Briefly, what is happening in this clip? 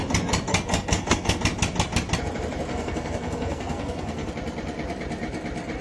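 Diesel tractor engines running.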